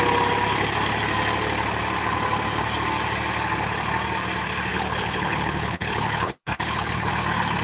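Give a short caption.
John Deere tractor's diesel engine running steadily under load as it pulls a cultivator through the soil, its pitch wavering slightly.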